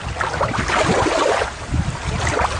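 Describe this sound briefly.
Water splashing and sloshing in irregular bursts as a hand net is swept through shallow water, with wind buffeting the microphone.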